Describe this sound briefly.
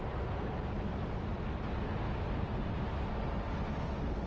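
Wind rushing over the microphone of a camera held out of a moving vehicle's window at highway speed, over the steady low rumble of the vehicle and its tyres on tarmac.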